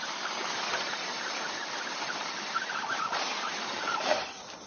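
Axial Honcho RC rock crawler's electric motor and geared drivetrain whirring under load as the truck climbs over a boulder, heard up close. It fades out near the end.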